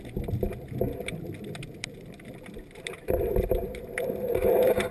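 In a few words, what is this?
scuba bubbles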